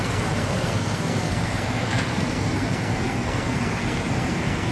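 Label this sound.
rushing water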